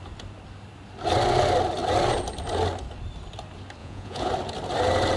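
Bernina sewing machine stitching a pinned seam through shirt fabric, in two runs: one about a second in and another about four seconds in, with a short pause between.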